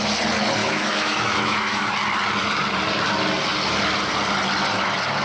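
Douglas C-47 Dakota's twin Pratt & Whitney R-1830 radial engines at take-off power as it lifts off and climbs away: a steady, loud drone of piston engines and propellers.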